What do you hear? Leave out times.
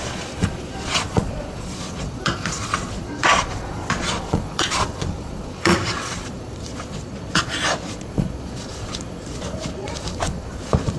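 A white plastic spoon mashing boiled potatoes in a metal pot.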